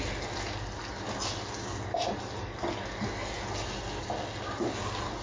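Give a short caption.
Thick egg curry gravy simmering in a pan as butter melts into it, stirred with a spoon, with light knocks and pops at irregular intervals.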